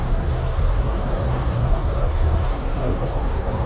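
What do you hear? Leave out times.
Wind rumbling on the microphone under a steady, high-pitched insect chorus.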